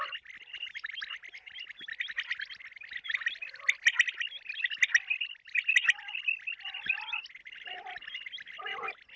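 Common quail calling: a dense, rapid run of high chirping notes, loudest around the middle, with a few short lower notes in between.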